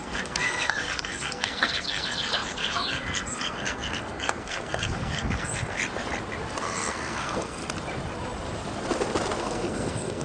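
Ducks quacking and other birds calling over a steady background rush.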